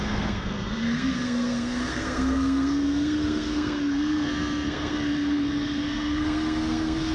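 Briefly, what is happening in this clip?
Motorcycle engine running under way.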